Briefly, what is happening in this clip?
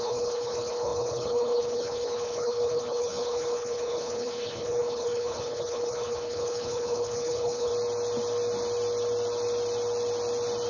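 Bagless upright vacuum cleaner running at a steady pitch, its hose and brush tool vacuuming carpet littered with lint and small beads.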